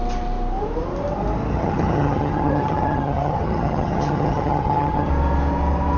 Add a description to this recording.
waiting for the bus to depart + ride 3 stops.